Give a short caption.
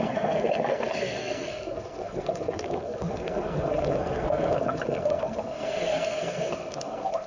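Scuba diver breathing through a regulator underwater.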